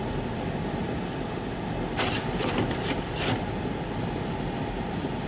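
Steady cabin noise of a car driving on a snow-covered road, engine and tyres, with a few short knocks, four of them close together about halfway through.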